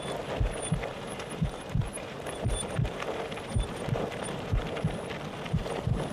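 Heartbeat sound: low thumps in lub-dub pairs, about one pair a second, steady and regular over a constant hiss-like bed, with faint short high tones now and then.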